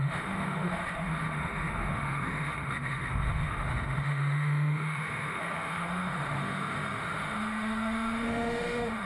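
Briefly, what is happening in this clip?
Single-seater race car's engine at racing speed, heard on board.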